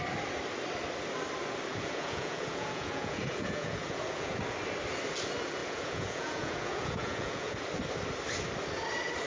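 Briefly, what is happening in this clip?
Steady rumbling background noise with faint, irregular low knocks and no clear speech.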